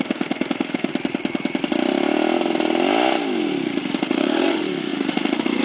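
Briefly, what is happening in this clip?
3W 85 cc two-stroke gasoline engine of a large radio-controlled Spitfire, turning a three-blade propeller.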